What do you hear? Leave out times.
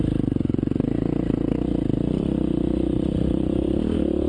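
Enduro dirt-bike engine running as the bike is ridden over a rough trail.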